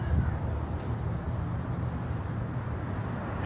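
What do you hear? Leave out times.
Aerosol spray-paint can hissing in short bursts, several times, over a steady low rumble.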